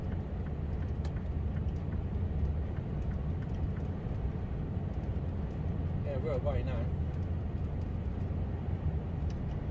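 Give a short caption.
Steady low rumble of a Mercedes Actros truck heard from inside its cab while cruising, engine drone and tyre noise blended with no change in pace.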